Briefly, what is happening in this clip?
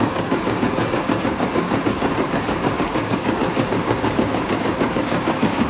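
Copper wire braiding machines running: a steady, rapid metallic clatter from the bobbin carriers weaving tinned copper wire into flat braid.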